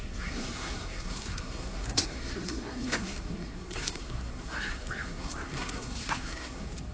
Park beach at Kiekrz lake, Poznan - midweek summer evening
evening ambience at a park beach at Kiekrz lake. A few people enjoying summer evening at the lake. recorded on a bench at a distance from the beach. (roland r-07)